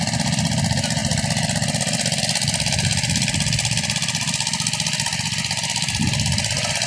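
Small engine on a water-well drilling rig running steadily at an even pace.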